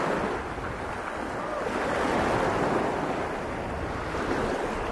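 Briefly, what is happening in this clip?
Small sea waves washing onto a sandy beach.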